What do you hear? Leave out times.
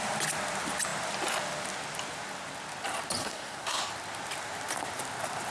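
Steady hiss of rain with scattered knocks and clicks as an enclosed trailer's side entry door is handled and someone steps out through it.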